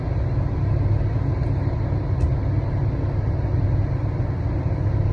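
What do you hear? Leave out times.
Steady low rumble of a car heard from inside its cabin.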